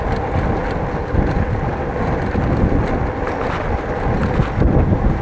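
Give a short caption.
Wind buffeting the microphone of a bike-mounted action camera while riding over brick paving, with tyre rumble and many small rattling clicks from the bicycle.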